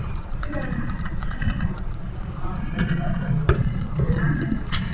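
Several rabbits nibbling at a hand-held bunch of small bananas while jostling on the hutch floor: a rapid, irregular patter of small clicks and scuffs.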